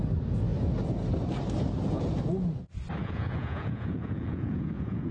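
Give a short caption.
Strong storm wind from a tornado gusting loudly over a phone microphone, with indistinct voices underneath.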